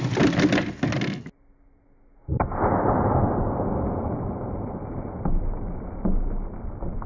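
A 700 Nitro Express cartridge going off outside a gun: a sharp crackling burst lasting under two seconds. About two and a half seconds in, a slowed-down replay of the blast begins, a sudden dull boom that trails off into a long low rumble.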